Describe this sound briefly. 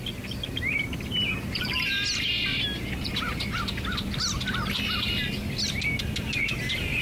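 Many birds chirping and singing, with a low steady hum beneath.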